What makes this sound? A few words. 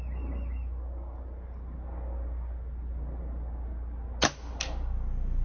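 air rifle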